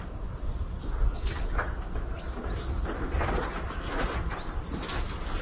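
Small birds chirping with short, high, repeated chirps, over a steady low rumble and a few faint knocks.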